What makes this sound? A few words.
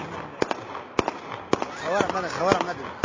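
bang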